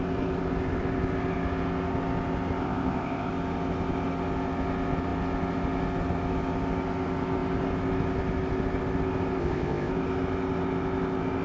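Two-stroke outboard motor running steadily at about 3,000 RPM, pushing a bass boat at about 27 mph, with wind rushing over the lapel microphone.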